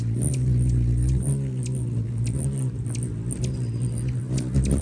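Hummingbird hovering close while it feeds: the steady hum of its wingbeats, wavering slightly as it shifts, with many quick, very high chips throughout.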